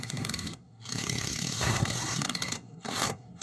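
Cordless driver driving screws into the timber roof deck in separate runs: a short one, a longer one of nearly two seconds, then two quick bursts near the end.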